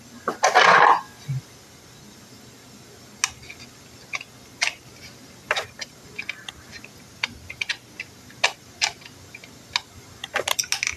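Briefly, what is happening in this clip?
Small plastic and metal parts of a toy train engine being handled and taken apart, making scattered light clicks and taps. Four louder clatters come as pieces are set down on the table.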